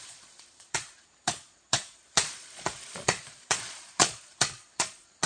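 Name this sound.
taps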